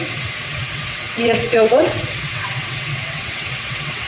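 Chicken liver frying in masala on a flat tawa griddle, a steady sizzle.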